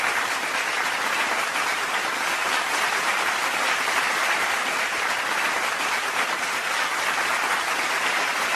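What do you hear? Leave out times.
Steady applause from a crowd, an even dense clapping that neither builds nor fades.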